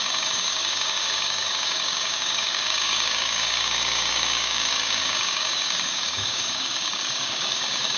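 Toyota Aqua (Prius c) 1NZ-FXE four-cylinder engine idling roughly with a rattle, with a steady hiss of aerosol cleaner being sprayed around the intake hoses. The engine is running lean (code P0171) from an unmetered air leak, and the spray tests for the leak: the idle drops off as the spray is drawn in.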